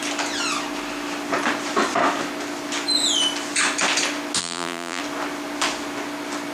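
Scattered small knocks and clicks of handling in a room, the loudest knock about four and a half seconds in, with a couple of brief falling squeaks around three seconds in, over a steady low electrical hum.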